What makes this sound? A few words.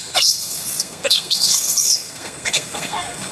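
monkey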